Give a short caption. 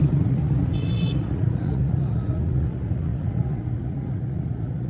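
Busy bazaar street traffic: motorcycles and motor rickshaws running and passing, with people's voices in the background.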